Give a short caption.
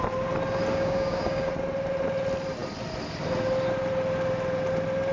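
A go-kart's small petrol engine running under throttle: a steady drone whose pitch climbs slowly, with rushing noise underneath.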